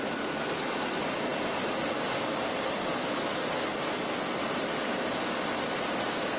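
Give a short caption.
Strecker sheeter, a reel-to-sheet cutting machine, running: a steady, loud machine noise with a faint high whine held on one note.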